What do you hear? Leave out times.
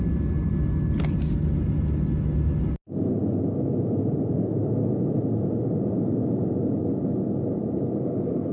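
Jet airliner cabin noise during takeoff and climb-out.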